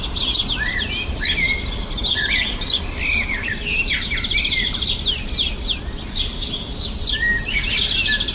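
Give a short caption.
Morning chorus of many small birds singing and chirping over one another without pause, with a steady high-pitched tone running beneath the calls and a faint low rumble.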